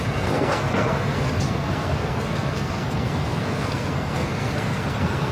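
Steady low hum of a polar bear enclosure. A polar bear moving in the pool makes a couple of brief splashes, about a second in and again near the end.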